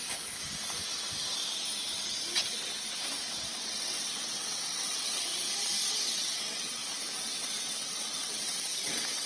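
Steam locomotive venting steam: a steady, strong hiss that swells a little midway, with one sharp click about two and a half seconds in.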